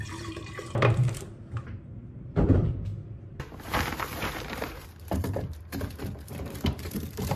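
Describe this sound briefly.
Groceries and containers being handled and put into a refrigerator: irregular knocks and thuds.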